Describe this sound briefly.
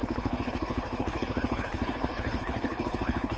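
Suzuki DR-Z400's single-cylinder four-stroke engine running steadily at low revs as the bike slows for a junction and stops at traffic lights.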